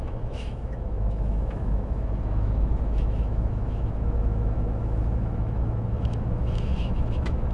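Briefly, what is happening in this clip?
Iveco truck's diesel engine running under way, heard inside the cab with road noise as a steady low drone.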